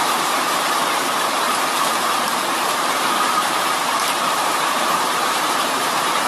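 Steady rain falling, an even unbroken hiss, with a couple of faint clicks near the middle.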